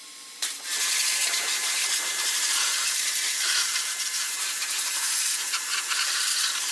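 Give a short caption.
Pressure washer jet spraying water over a car's engine bay, a loud steady hiss.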